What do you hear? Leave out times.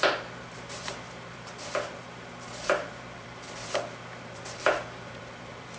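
Offset serrated knife finely dicing a Bermuda onion on a cutting board.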